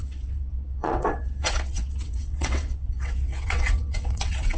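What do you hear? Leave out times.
Metal spoon stirring sugar into yogurt and oil in a glass bowl, scraping and clinking against the glass.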